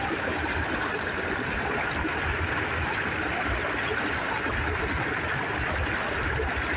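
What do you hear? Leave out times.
Small, shallow woodland stream splashing over a rocky step: a steady rush of falling water.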